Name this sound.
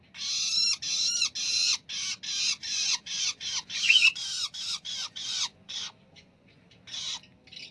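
shrike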